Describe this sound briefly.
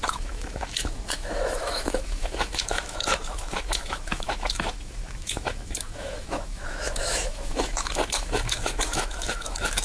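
Close-miked eating sounds: wet chewing and slurping of spicy wide starch noodles.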